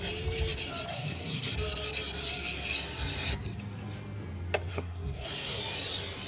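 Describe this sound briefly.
A88 steel golok (machete) blade being scraped back and forth over a whetstone in steady sharpening strokes.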